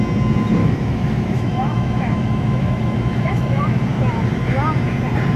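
Steady low mechanical hum of live-seafood tank pumps and aerators, with faint voices in the background.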